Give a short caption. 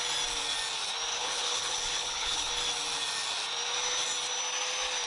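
Angle grinder with an abrasive disc grinding a leaf-spring-steel axe head.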